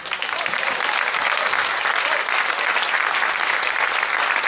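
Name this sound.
applause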